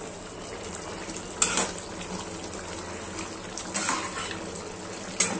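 Pumpkin fish curry simmering in a pan, with a spatula stirring through it and knocking against the pan twice.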